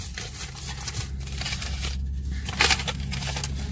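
Plastic shopping bag and packaging rustling and crinkling in irregular short bursts as items are rummaged through by hand, over a steady low hum.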